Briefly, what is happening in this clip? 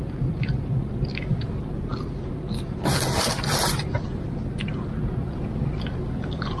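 A person eating French fries close to the microphone: chewing.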